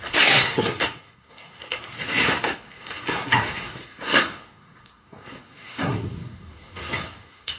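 Footsteps scuffing and scraping through debris on the floor of a cluttered room, a series of separate shuffles with a sharp knock about four seconds in and small clicks near the end.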